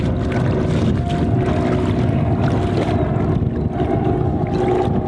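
Wind buffeting the microphone: a steady, fluctuating low rumble.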